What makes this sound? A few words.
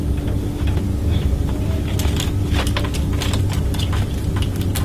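oscilloscope probe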